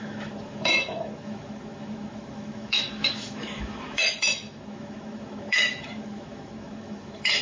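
Metal spoon clinking against the inside of a glass jar as coffee is stirred: about eight sharp, ringing clinks at uneven intervals.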